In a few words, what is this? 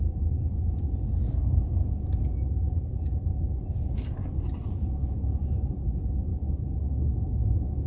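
car interior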